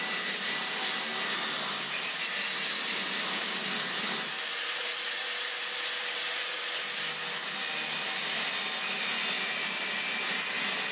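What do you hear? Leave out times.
Corded angle grinder with its disc cutting through a 1/4-inch metal bolt: a loud, continuous grinding with a steady whine.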